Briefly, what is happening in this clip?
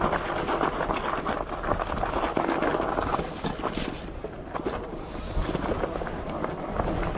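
An e-bike rolling over a rough dirt and snow trail: steady tyre rumble with frequent knocks and rattles from bumps.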